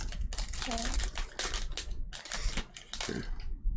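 Foil wrapper of a Pokémon card booster pack crinkling and crackling in quick, irregular bursts as it is torn open by hand.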